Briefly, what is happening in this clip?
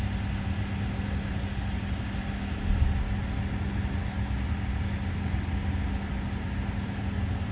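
Large LNG carrier's engines making a steady low drone, with an uneven low rumble beneath.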